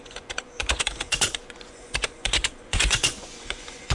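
Typing on a computer keyboard: irregular runs of sharp key clicks.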